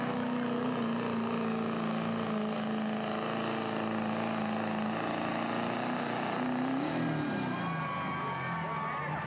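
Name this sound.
diesel truck engine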